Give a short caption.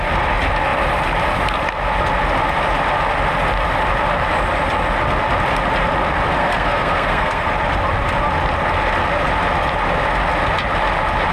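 Steady wind rush on a bicycle-mounted action camera moving at race speed in a cycling peloton, mixed with tyre and road noise from the bikes.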